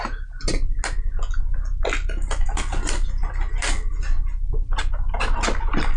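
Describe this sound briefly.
Baseball card packs being opened and cards handled: many quick clicks and snaps of cards.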